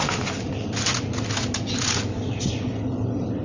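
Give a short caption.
Crumpled aluminium foil crinkling and rustling in irregular crackles as it is pulled open over a baking tray.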